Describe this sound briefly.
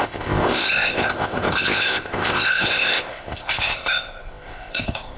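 Metal poles clinking and rattling against each other as they are tipped out of a canvas bag and laid out, in several bursts with a short ringing tone after the knocks.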